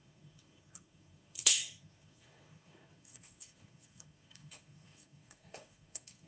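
A sharp click about one and a half seconds in that fades out quickly, then scattered faint clicks and light taps over a very quiet background.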